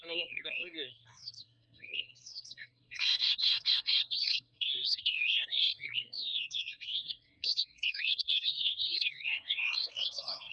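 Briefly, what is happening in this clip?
Oriental magpie-robin (kacer) singing long runs of rapid, varied high whistles, broken by short pauses.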